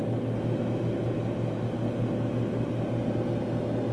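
Steady electrical hum and fan-like whir from the running amplifier and test gear on the bench, with the amplifier driving a 20 Hz test tone into a dummy load just below clipping.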